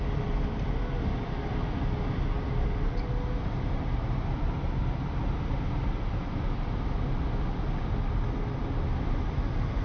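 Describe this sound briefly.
Steady road noise of a car driving at speed, tyres on asphalt and engine heard from inside the cabin.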